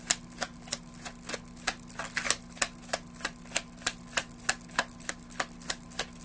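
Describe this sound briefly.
A tarot deck being shuffled by hand.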